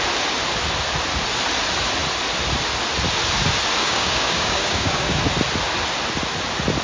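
Rain falling in a steady hiss, with faint wind buffeting on the microphone.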